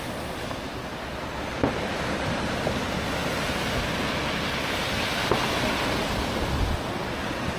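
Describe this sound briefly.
Sea surf breaking and washing on a stony, rocky shore, a steady rushing noise with wind buffeting the microphone.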